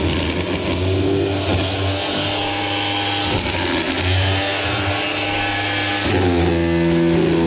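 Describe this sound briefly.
Corded Makita SDS rotary hammer with a chisel bit, running and hammering into concrete block to break it out.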